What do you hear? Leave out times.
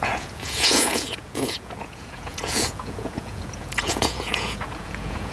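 A person eating tteokbokki up close: wet slurping of saucy rice cakes and noodles and chewing with the mouth.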